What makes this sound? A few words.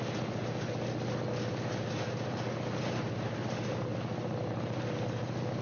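truck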